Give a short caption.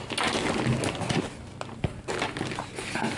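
Black fabric face mask being picked up and handled, giving irregular rustling and crinkling with sharp crackles.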